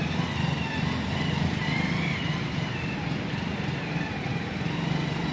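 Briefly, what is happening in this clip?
Small commuter motorcycle engine running at low speed, its pitch rising and falling with the throttle as it turns slowly through a figure-eight.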